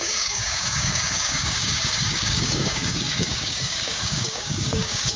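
Dal bori (lentil dumplings) dropped into hot mustard oil in a kadai, starting a loud, steady sizzle the moment they go in as they fry.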